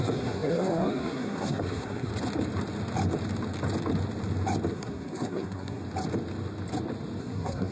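Raindrops tapping on a car's roof and windshield, heard from inside the moving car, over the hiss of tyres on a wet road. There is a louder rush about a second in.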